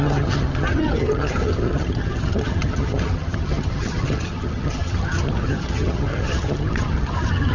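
Outdoor ambience of people talking a short way off, clearest in the first two seconds, with scattered footsteps on stone paving slabs and a steady low rumble.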